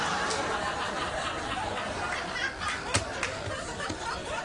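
Audience laughter from a sitcom laugh track: a steady wash of many people laughing.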